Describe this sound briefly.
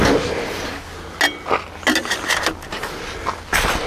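Soft, irregular rustling and scraping of handling and movement around the tent.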